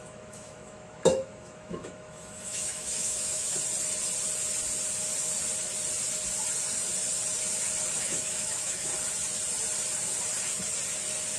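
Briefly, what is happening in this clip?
Kitchen tap running into a wok in the sink as it is rinsed and scrubbed.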